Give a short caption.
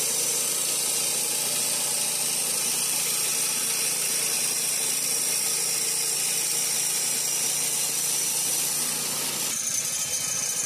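Woodland Mills HM122 portable bandsaw mill with its 7 hp engine running steadily under load as the band blade cuts through a sycamore log.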